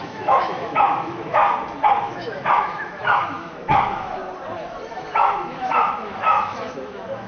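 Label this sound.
dog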